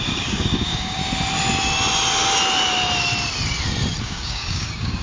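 Radio-controlled car motor running at speed, a high whine that slowly falls in pitch over a few seconds before fading.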